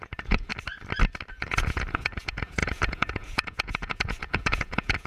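Handling noise from a GoPro camera jostled against a Siberian husky's fur as the dog moves: a rapid, irregular stream of scrapes, rustles and knocks on the camera body.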